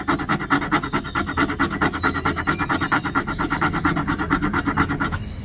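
Metal earring scraped rapidly back and forth on a black touchstone, about seven strokes a second, laying down a streak for acid testing. The scraping stops about five seconds in.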